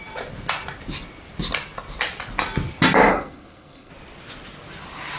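Light clicks and taps of a pizza-cutter wheel and hands working floured dough on a silicone baking mat, with a louder knock about three seconds in; the tapping stops about halfway through.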